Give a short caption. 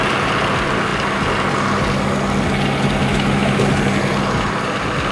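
Electric food processor running steadily, its blade chopping soaked split peas with fresh chilies and onion. The motor gives a constant hum under an even whirring noise.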